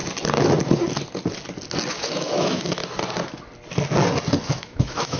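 Clear packing tape being pulled and crumpled off a styrofoam fish-shipping box: a run of loud crinkling and rustling with short pauses.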